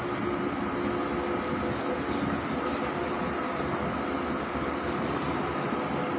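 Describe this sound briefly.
Large-format inkjet flex-banner printer running while it prints, a steady mechanical hum from its carriage drive and fans.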